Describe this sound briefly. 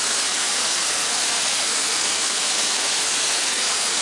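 Radial engine of a Spirit of St. Louis replica aircraft running steadily during a ground run, heard as a loud, even rushing noise with only a faint hum under it.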